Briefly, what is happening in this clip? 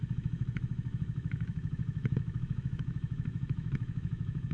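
Mutt Akita motorcycle's single-cylinder engine running steadily at low revs, with many sharp crackling clicks from the camera's recording.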